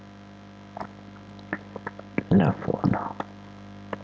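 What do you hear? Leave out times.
A few keyboard keystroke clicks while code is being typed.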